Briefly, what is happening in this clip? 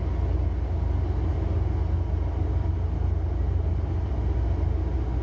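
Inside the cab of a JR Freight DF200 diesel-electric locomotive on the move: steady, heavy low rumble of the engine with wheel and rail noise.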